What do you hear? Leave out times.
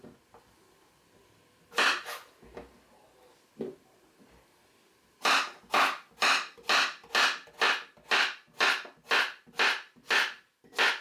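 A kitchen knife slicing through zucchini into rounds, each cut ending in a sharp knock of the blade on the cutting surface. There are a couple of single cuts.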